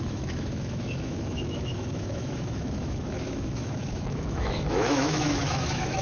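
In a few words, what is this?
motorcycle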